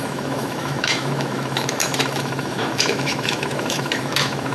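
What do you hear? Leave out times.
White 3D-printed plastic tripod parts clicking and knocking against each other as they are handled and fitted together: a scatter of light, sharp clicks.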